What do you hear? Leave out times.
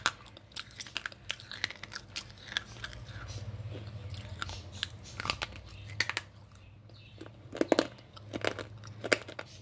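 Dry slate pencil being bitten and chewed close to the microphone: many irregular, sharp crunches.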